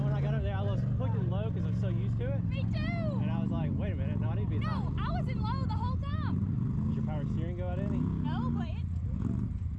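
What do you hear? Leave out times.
Side-by-side (UTV) engine idling steadily under people talking.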